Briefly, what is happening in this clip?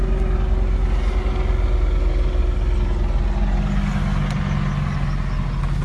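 Steady idle of a Toyota Celica GT-S's 2ZZ-GE four-cylinder engine, under the low drone of a helicopter flying overhead.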